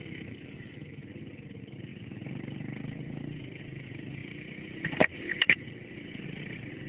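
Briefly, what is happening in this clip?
Dirt bike engine running under way on a rough trail, its pitch rising and falling as the throttle is worked, heard from the rider's helmet. Two sharp knocks.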